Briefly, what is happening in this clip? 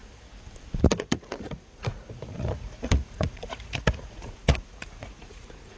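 Knocks, thunks and clatter of a tarp being rigged over a kayak.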